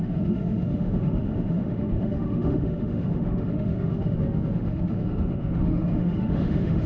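Outboard motor running steadily as the boat trolls, a constant low hum with a thin, slightly wavering whine over it. A single light knock about two and a half seconds in.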